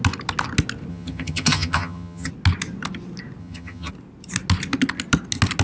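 Typing on a computer keyboard: quick, irregular key clicks in two runs, thinning out in the middle before picking up again about three-quarters of the way through.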